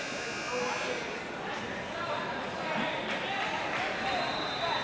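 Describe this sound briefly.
Hubbub of spectators and coaches shouting in a large echoing gym during wrestling bouts.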